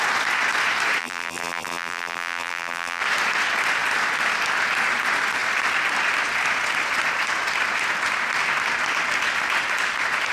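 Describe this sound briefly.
Audience applauding.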